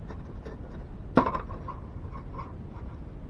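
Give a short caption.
Light taps and clicks of plywood and pine pieces being handled and set against each other.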